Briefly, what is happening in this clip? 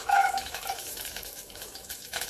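Cashews and raisins tipped into hot ghee in a stainless steel pot, sizzling as a steel ladle stirs and scrapes against the pot.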